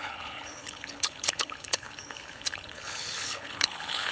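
Crispy grilled chicken wing being torn apart by hand: crackling skin and a scattered series of sharp snaps, with wet sauce sounds.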